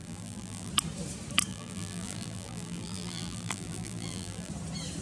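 Outdoor background with a steady low hum, a few sharp clicks (the loudest two about a second in and half a second later), and faint short high chirps in the second half.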